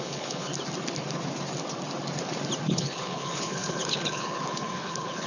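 American goldfinches feeding at a plastic seed feeder: a steady patter of small clicks and taps from beaks and seed, with one thump about two and a half seconds in. A few short high chirps follow, and faint steady tones set in about halfway.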